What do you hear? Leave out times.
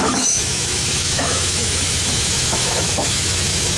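Machinery running steadily aboard a boat: an even hiss with a low hum and a steady mid-pitched tone underneath.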